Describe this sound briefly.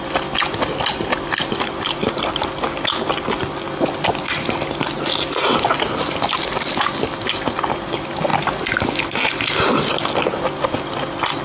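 Close-up eating sounds: a person biting into and chewing a large, sauce-glazed chunk of braised meat, with many sharp clicks and smacks and a few louder, wetter bites along the way.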